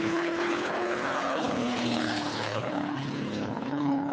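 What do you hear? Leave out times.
Classic rally cars racing past one after another on a closed tarmac road stage, each engine revving hard, its pitch rising and falling through gear changes as it approaches and passes.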